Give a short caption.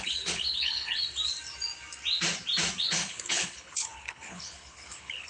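Footsteps crunching through dry leaf litter in two short runs.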